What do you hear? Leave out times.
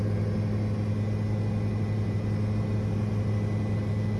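Helicopter in flight heard from inside the cabin: rotors and engine running with a loud, steady drone that does not change.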